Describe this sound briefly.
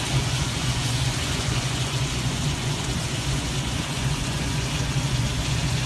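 ELF pedal-electric velomobile running on a wet road in the rain: a steady hiss of tyre spray and rain on the shell, heard from inside the body.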